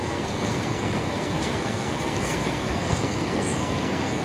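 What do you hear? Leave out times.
Steady rushing of a small woodland brook.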